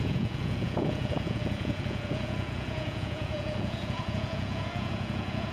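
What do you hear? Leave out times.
Race car engines idling in the autocross pre-grid, a steady low drone that runs unbroken.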